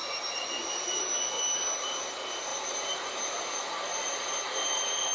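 Electric hand mixer running at a steady speed, its beaters whipping a cream cheese and powdered sugar mixture in a stainless steel bowl, with a steady high-pitched motor whine.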